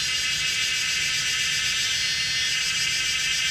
水上, 桃米里, Puli Township - Cicadas sound
In the woods, Cicadas sound
Zoom H2n MS+XY
Puli Township, 水上巷